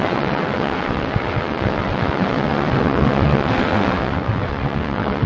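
Small sea waves washing in over a sand and shell beach, a steady surf hiss that swells a little midway, with wind buffeting the microphone.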